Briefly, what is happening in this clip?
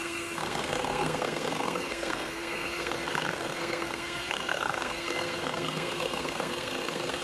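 Kenwood electric hand mixer running steadily with a constant whine, its wire beaters whisking butter, sugar and egg in a glass bowl.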